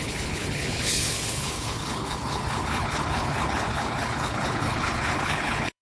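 Heavy JAC semi-truck's diesel engine idling with a steady low rumble, with a short burst of air-brake hiss about half a second in; the sound cuts off suddenly near the end.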